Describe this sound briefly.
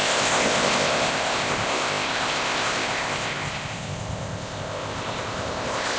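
Small Atlantic waves breaking and washing up a sandy beach.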